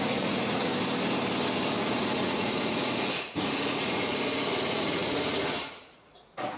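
Power wrench, most likely an impact wrench, running loud in two long runs, with a short break about three and a half seconds in and stopping shortly before the end.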